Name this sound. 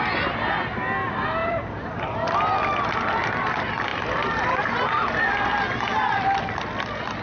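voices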